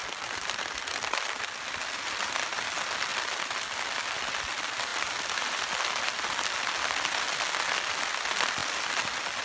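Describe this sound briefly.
Steady rain falling on the garden's plastic mulch and chili plants, a dense patter of drops.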